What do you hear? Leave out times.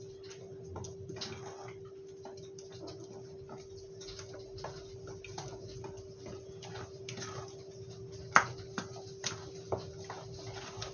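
A spatula stirring thick glutinous rice flour batter in a stainless steel bowl.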